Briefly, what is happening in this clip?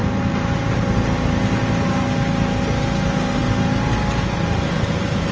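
Heavy diesel truck engines of a concrete pump and transit mixers running steadily, a constant rumble with a few held whining tones over it.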